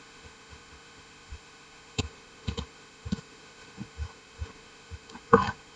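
Computer mouse clicking: a scattering of faint, short clicks, with two louder ones near the end.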